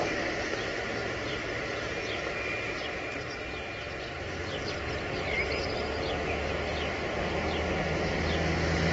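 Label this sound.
birds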